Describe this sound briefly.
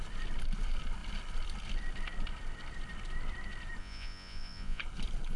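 Electric trike on the move: a fluctuating low rumble of wind on the mounted camera's microphone, with scattered rattles and knocks from the frame over the path. A thin steady high whine from the electric motor drops out and returns.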